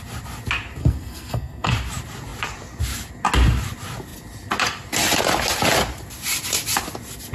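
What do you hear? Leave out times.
Hands working bun dough on a work surface: rubbing and patting with scattered soft knocks, as the dough is thinned at the edge, turned over and shaped. Two longer rubbing passes, with a quieter stretch in between.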